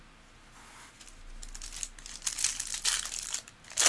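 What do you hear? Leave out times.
A few light taps of cards being handled.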